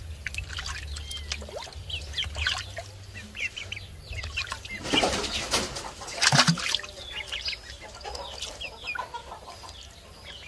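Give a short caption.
Ducklings peeping in short high bursts while they paddle and dabble in a water-filled jar, with light splashing throughout.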